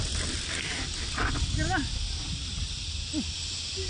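Outdoor ambience of wind rumbling on the microphone under a steady high hiss, with two short rising-and-falling calls, one about two seconds in and one near the end.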